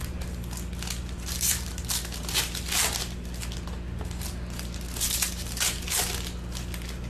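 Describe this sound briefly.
Foil trading-card pack wrappers crinkling and tearing open in short bursts.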